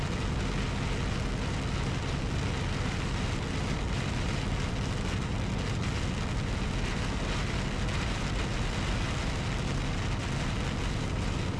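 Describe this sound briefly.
Steady road noise inside a vehicle driving at highway speed: a low engine drone and tyre roar, with the hiss of rain on the vehicle.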